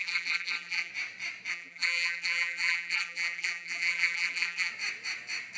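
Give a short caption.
Competition mallard duck call blown into a microphone and heard through a PA: fast strings of quacks in runs that start loud and taper off, each new run starting after a brief break, with stretches of rapid chatter.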